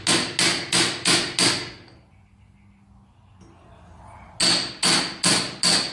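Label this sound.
hammer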